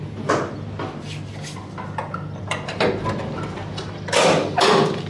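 A blue sheet-metal door being unlatched and opened: a run of irregular metallic clicks and rattles, then two loud clanks about half a second apart near the end.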